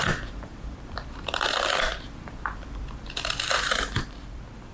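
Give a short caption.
Hook knife scooping out the bowl of a wooden spoon.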